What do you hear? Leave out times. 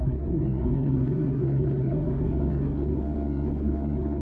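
Honda CB1300's inline-four engine running steadily under way.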